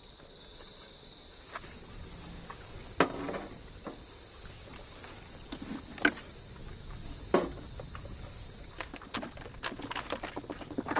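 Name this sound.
cicadas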